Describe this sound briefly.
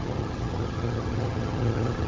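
Piston engine and propeller of a single-engine light plane in flight, heard inside the cabin as a loud, steady drone.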